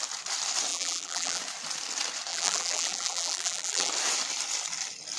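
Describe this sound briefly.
Thin clear plastic bag crinkling and rustling as a wristwatch is handled inside it and worked out of the wrapping.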